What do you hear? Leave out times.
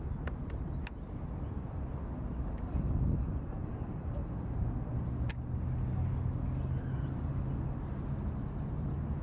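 Steady low engine hum of a motor vehicle, with a few faint ticks.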